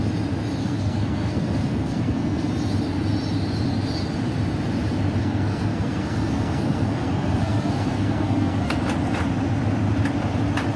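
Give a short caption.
Steady rumble of a moving train's carriage running on the rails, heard from its open window.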